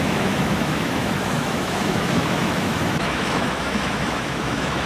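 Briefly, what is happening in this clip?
Sea waves washing on a shore, swelling and easing, with wind on the microphone.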